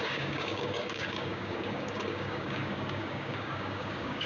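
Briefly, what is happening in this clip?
Kitchen handling sounds.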